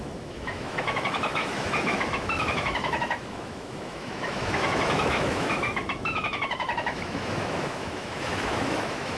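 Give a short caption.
Sea water rushing and swashing in slow swells.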